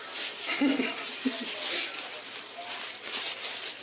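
Short, quiet voice sounds: a brief exclamation or chuckle about a second in, then a couple of smaller murmurs, over a low steady room hum.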